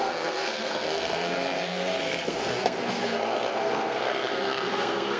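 Several speedway bikes racing, their single-cylinder methanol-fuelled 500cc engines running hard together, rising and falling in pitch as the riders throttle on and off through the bends.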